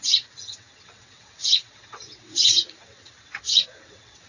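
A bird chirping: a series of short, high chirps, about one a second.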